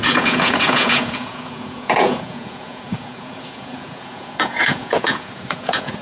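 Ratchet wrench clicking quickly for about a second, turning out the ABS unit's 10mm mounting bolt on a long socket extension. A louder metal clack follows, then a few light metal clicks and taps about four and a half seconds in.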